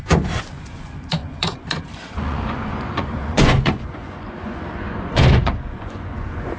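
Ford E250 van doors being worked: a few sharp latch and handle clicks, then two heavy door slams about two seconds apart.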